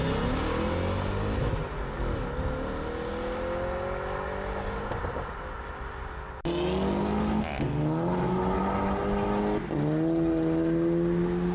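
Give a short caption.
Several sports-car engines accelerating hard, the pitch climbing and dropping through gear changes as the cars pull away.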